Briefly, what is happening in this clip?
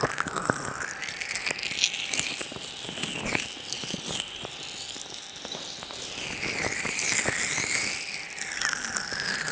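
ASMR hand sounds close to the microphone: hands and fingers moving, cupping and rubbing around the mic, with swishing sweeps and crackly taps.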